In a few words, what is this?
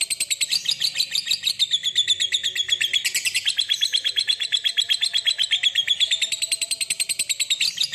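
lovebird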